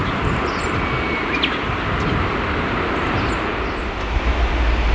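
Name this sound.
train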